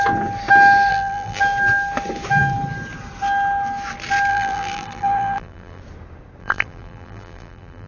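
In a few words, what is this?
car engine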